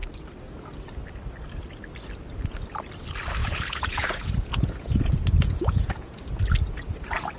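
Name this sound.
pouring water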